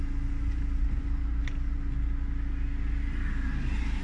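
Steady low rumble inside a Ford car's cabin while driving, engine and road noise with a constant hum. A faint click comes a little under two seconds in.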